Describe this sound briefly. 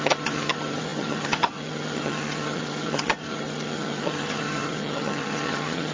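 Small engine of a hydraulic rescue-tool power unit running steadily while a hydraulic ram pushes against a wrecked car's body.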